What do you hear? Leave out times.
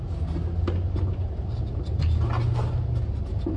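A few faint clicks and scrapes of a screwdriver working at a stuck terminal screw on an RV tank probe, over a steady low hum.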